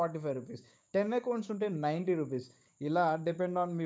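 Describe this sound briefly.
A man talking in Telugu, explaining, with two short pauses, over a faint steady high-pitched whine.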